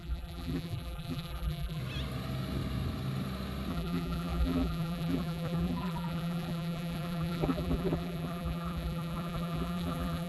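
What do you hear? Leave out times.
Fuso dump truck's diesel engine running steadily while its tipper bed is raised to dump a load of soil.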